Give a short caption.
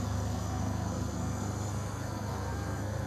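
Rosenbauer Panther 6×6 airport crash tender's diesel engine running steadily with a low hum as the heavy truck drives.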